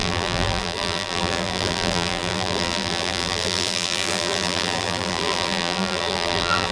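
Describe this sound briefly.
A freight train of tank cars rolling past at speed.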